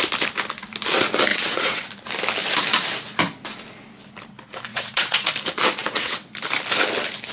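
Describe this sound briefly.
Clear plastic shrink-wrap film crinkling as it is peeled off a CD jewel case, in uneven rustling spells.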